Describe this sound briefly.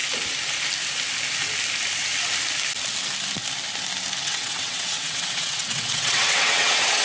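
Chicken pieces, potatoes and carrots sizzling as they fry in a pan.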